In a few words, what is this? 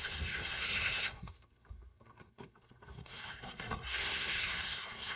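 impact driver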